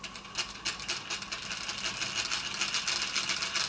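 A small homemade solenoid engine, a quartz clock's coil driving a paperclip crank and wire flywheel, running with a rapid train of sharp clicks as its contact switches the coil on and off. The clicks speed up and grow louder after about a second.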